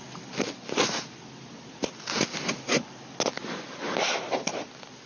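Handling noise: a scattering of short clicks and knocks with soft rustling as the small plastic toys and the recording device are moved about.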